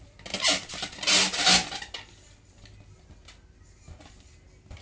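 Hands grabbing and rubbing inflated latex balloons: a loud burst of rubbing from about half a second to two seconds in, then only faint handling clicks.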